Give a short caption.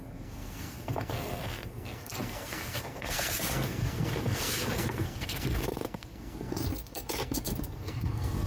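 Keys jangling and clicking as the ignition key is handled and put into the ignition switch, among knocks and rustling from moving about the truck cab.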